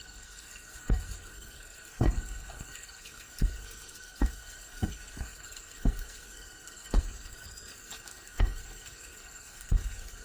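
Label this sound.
thuds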